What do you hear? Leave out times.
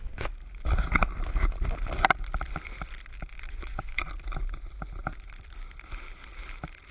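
Snowboard sliding and scraping over fresh snow, with wind rushing over a pole-mounted GoPro Hero3 as a steady deep rumble.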